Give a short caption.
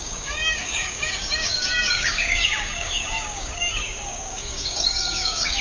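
Several birds chirping, trilling and singing in quick, overlapping phrases.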